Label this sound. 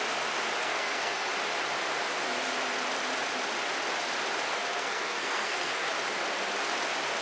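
machine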